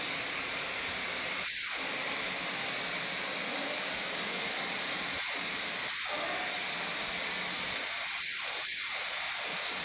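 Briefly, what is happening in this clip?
Steady, even hiss like static.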